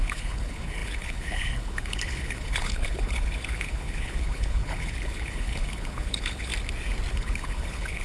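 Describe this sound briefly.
Sea kayak gliding through calm water.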